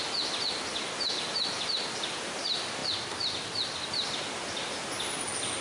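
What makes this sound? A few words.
bird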